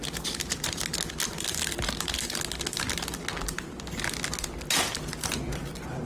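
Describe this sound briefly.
Foil wrapper of a 2020 Panini Playbook football card pack crinkling as it is handled and torn open.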